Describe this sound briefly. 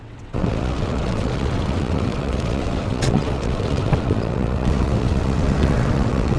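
Toyota Sequoia driving in heavy rain, heard from inside the cabin.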